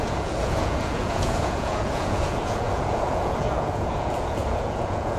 Olsztyn, Pociąg - Inside train passing through Olsztyn
Short trip from Central Station to West Station inside Olsztyn city.
Olsztyn, Poland, 10 November 2008